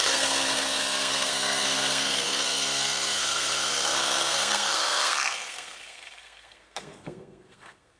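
Corded Stanley drill boring a 6.5 mm hole into a concrete ceiling for a screw anchor. It runs steadily for about five seconds, then winds down with falling pitch as it is released, followed by a couple of faint knocks.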